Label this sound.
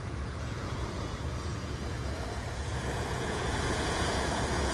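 ocean waves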